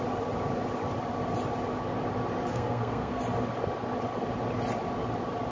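Steady hum and hiss from a pot of chicken in broth heating on an electric cooktop, with a few faint ticks.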